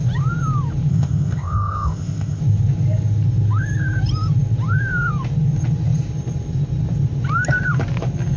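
Young kittens mewing: about six short, thin mews, each rising and falling in pitch, two of them close together just past the middle, over a steady low hum.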